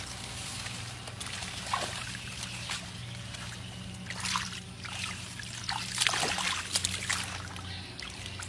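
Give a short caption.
Water trickling and sloshing.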